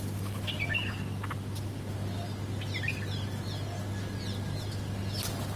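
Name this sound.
dove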